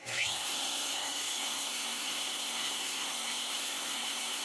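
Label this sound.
CNC router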